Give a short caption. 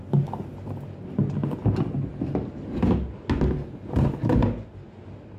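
Hard plastic carrying cover of a sewing machine being lifted off the machine: a string of knocks and clacks.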